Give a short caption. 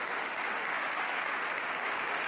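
Audience applauding, a dense, steady clapping that holds at an even level throughout.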